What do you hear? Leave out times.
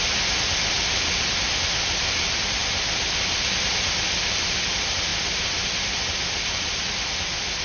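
A steady, even wash of hiss-like noise with faint held tones underneath, unchanging throughout: a noise passage in a screamo/post-rock album recording.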